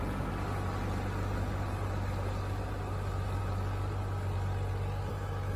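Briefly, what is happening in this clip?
Farmtrac 60 tractor's diesel engine running steadily while it drives a rotavator through the soil.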